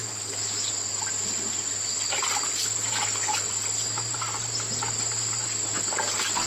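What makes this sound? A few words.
wading splashes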